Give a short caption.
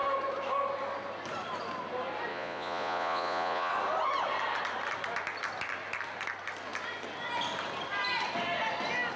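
Live high-school basketball game in an echoing gym: spectators' chatter with a ball bouncing on the hardwood court and short high squeals typical of sneakers on the floor.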